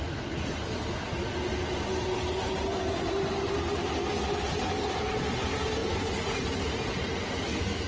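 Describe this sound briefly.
Electric commuter train pulling out and accelerating past. Its motors whine in several tones that rise together in pitch over the rumble of the wheels, and it grows louder as it picks up speed.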